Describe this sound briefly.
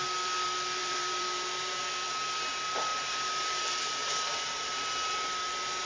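iRobot Roomba robot vacuum running on a tile floor: a steady whirring hum with a high whine held throughout, and a few light knocks along the way.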